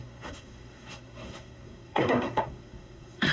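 Makeup products being handled and set down: faint rustles and light taps, a louder knock about two and a half seconds in and a sharp click near the end.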